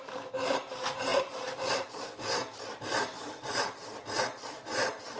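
Hand panel saw cutting through a board of dry wood, its strokes coming in a steady rhythm of about three a second.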